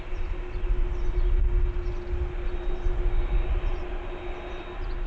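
Boeing 787-8's jet engines running steadily at low taxi power as the airliner taxis, a steady hum over a noisy rush, with a faint high whine in the middle.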